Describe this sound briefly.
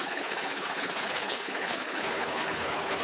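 Peugeot 908 HYbrid4 race car running: a loud, steady mechanical drone with a rushing edge.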